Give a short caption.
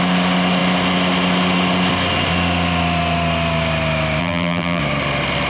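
Yamaha Tracer 9 GT's 890 cc three-cylinder engine running on the road, heard from low beside the front wheel over tyre and wind noise.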